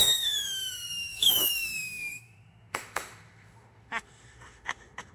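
Two Black Cat Neon Master Missile rockets launching about a second apart, each with a loud whistle that falls in pitch. About two and a half seconds in, their reports go off as a sharp crack followed by a string of smaller cracks.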